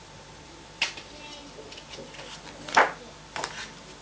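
A picture book's page being turned by hand: a soft click about a second in, then a brief paper swish about three seconds in, with a few small handling sounds after it.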